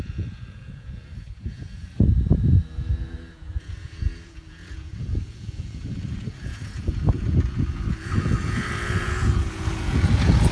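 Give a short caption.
Wind buffeting the microphone in gusts.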